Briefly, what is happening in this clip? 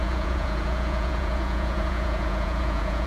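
Car engine idling with a steady, unchanging drone.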